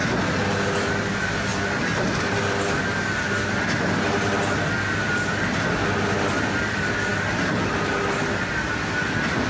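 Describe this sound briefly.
Industrial screen printing press running.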